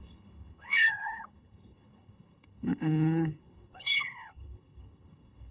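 Month-old kittens meowing: two high meows that fall in pitch, about three seconds apart, the first the loudest, with a lower, longer call between them.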